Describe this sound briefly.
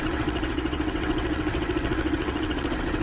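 Small river boat's engine running steadily, one constant note with no change in speed.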